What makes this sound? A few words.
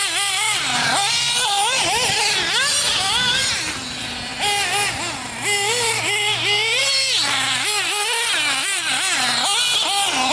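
RC car engine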